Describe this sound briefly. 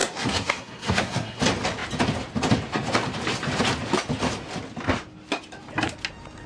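Demolition work inside a camper: repeated knocks, scrapes and clatter of panels and debris being pulled and shifted, with indistinct voices underneath.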